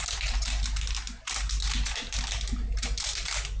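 Foil wrapper of a Pokémon booster pack crinkling and crackling as it is torn open by hand, in a dense, irregular run.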